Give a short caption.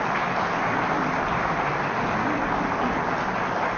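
Concert audience applauding.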